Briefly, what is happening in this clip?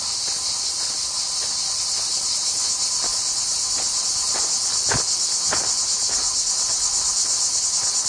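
A loud, steady chorus of cicadas, a dense high buzz that does not let up. A few faint clicks are scattered through it.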